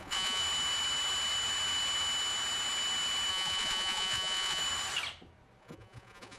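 Cordless drill boring a hole through a thin metal cookie sheet. It starts abruptly, runs at one steady speed with a high whine, and stops about four and a half seconds in.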